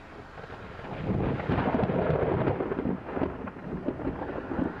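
A long roll of thunder. It swells about a second in, stays loudest for about two seconds, then rumbles on with a few surges as it eases.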